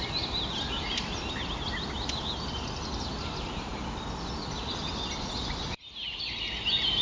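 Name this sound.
birds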